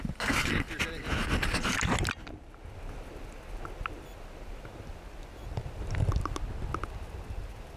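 Splashing and handling noise on a camera as it goes into the water, loud for about two and a half seconds. It then cuts off suddenly to a muffled underwater hush with a few faint ticks and a low swell of water movement near the end.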